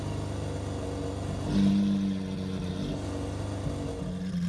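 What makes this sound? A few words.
car engine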